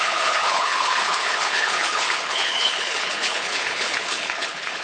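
Arena crowd applauding, a dense, steady patter of many hands clapping, with a few voices calling out over it.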